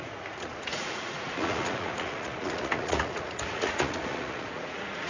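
Table football (foosball) in play: irregular sharp clacks and knocks as the ball is struck by the rod-mounted players and hits the table, over a steady background din.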